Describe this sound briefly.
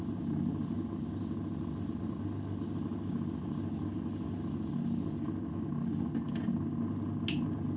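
Hot-air rework gun blowing steadily, its fan motor running with a constant hum, drying a washed TV remote's circuit board on low heat.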